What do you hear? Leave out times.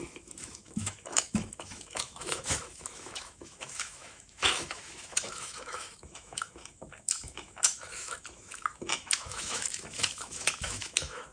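Close-miked eating: wet, smacking chewing of mouthfuls of rice and mutton, with irregular sticky clicks as a bare hand gathers gravy-soaked rice.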